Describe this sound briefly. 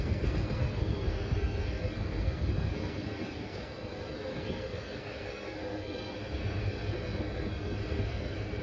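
Freight cars of a long CN manifest train rolling past, with a steady rumble and the clickety-clack of wheels over the rail.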